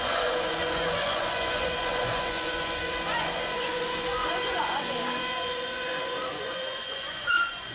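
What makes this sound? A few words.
steam whistle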